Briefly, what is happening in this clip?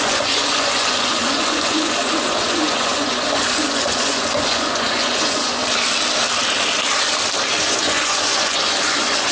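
A ground-meat mixture with sour cream sizzling steadily in a hot pan while a spatula stirs it through.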